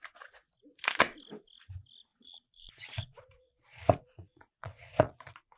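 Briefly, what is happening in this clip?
Chef's knife slicing a shiitake mushroom on a wooden cutting board: a run of crisp cuts and knocks on the wood.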